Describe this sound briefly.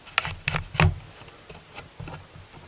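Scattered rubbing and scraping handling noises with a few sharp clicks.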